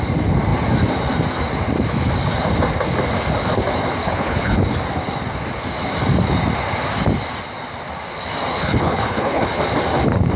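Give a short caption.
Freight train's bogie oil tank wagons rolling past close at speed: a loud, continuous rumble of steel wheels on rail.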